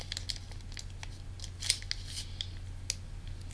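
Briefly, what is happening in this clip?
Plastic crinkling and rustling with scattered small clicks, as packaging of trading-card sleeves is handled, over a low steady hum.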